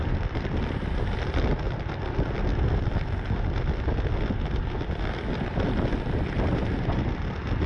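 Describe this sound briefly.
Heavy wind noise on a bike-mounted camera's microphone while cycling at racing speed, about 26 to 28 mph: a loud, steady, low rumble.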